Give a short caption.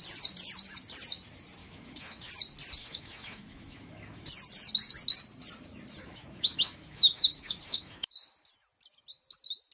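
White-eye (pleci) singing: rapid, high-pitched twittering chirps and trills in long bursts with short pauses.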